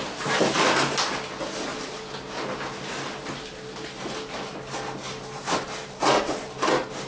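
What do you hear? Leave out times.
Cardboard packaging being cut with a knife and pulled apart by hand.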